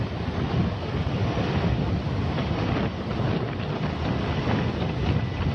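Wind rushing and buffeting over the microphone while moving along a road, a steady low rumble with no clear engine note.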